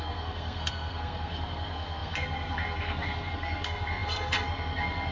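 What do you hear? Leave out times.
Diesel switcher locomotive idling with a steady low engine hum while it is uncoupled from hopper cars, with scattered metallic knocks and clanks from the coupler work.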